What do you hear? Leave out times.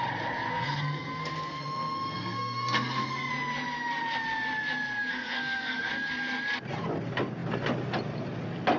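Vintage car engines running with a low rumble.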